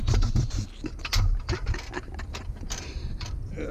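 Metal bed frame rails knocking and scraping against each other as they are gripped, lifted and loaded onto a trailer: a rapid, irregular run of clanks, loudest near the start and again at about one and a half seconds.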